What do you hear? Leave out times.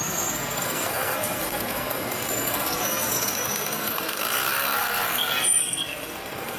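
Busy city street traffic: a steady rumble of vehicles.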